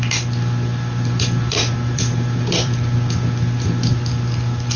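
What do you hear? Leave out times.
Small screwdriver clicking and scraping on the screws of a laptop cooling fan and copper heat-sink assembly, with scattered sharp clicks of metal on metal and plastic as the part is handled. A faint steady low hum runs underneath.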